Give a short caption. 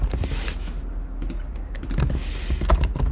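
Computer keyboard typing: a run of short, irregular key clicks as short words are typed.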